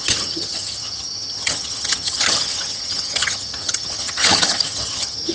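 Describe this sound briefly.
Leaves rustling and fruit stems snapping as small fruits are picked by hand from a tree branch, in irregular crackles, over a faint steady high insect drone.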